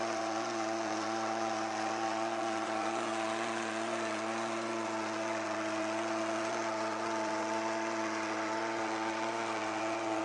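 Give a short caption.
Small engine of a Sanyang-type two-person tea plucking machine running at a steady speed as the machine cuts along the tea bushes.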